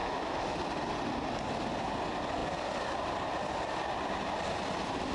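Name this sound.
freight train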